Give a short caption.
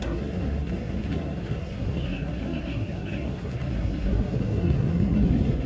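Steady rain falling during a thunderstorm.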